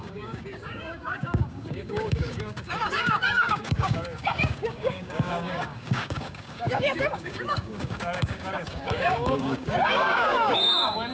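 Players and spectators shouting across a football pitch, with a few sharp thuds of the ball being kicked in the first half; the loudest shout rises near the end.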